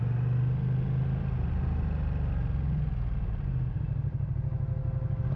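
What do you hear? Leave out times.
Ducati Streetfighter V2's 955 cc L-twin engine running under way.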